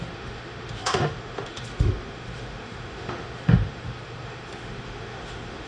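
Light knocks and taps as a fork pricks a Japanese sweet potato on a plastic cutting board, a few scattered strikes with the loudest about one, two and three and a half seconds in, over a steady low background hum.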